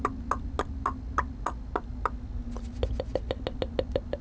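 A quick series of sharp, dry clicks, about three a second. About three seconds in, a softer, faster run of clicks follows at about four a second.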